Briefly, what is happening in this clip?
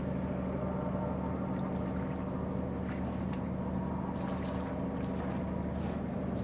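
Cargo ship's diesel engine running with a steady low drone as the vessel passes close by.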